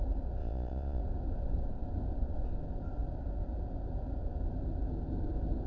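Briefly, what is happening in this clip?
JR E217 series electric train pulling away from a station, heard from just behind the driver's cab: a steady low rumble of motors and wheels on the rails.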